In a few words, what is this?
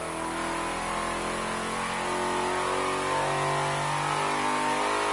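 V8 engine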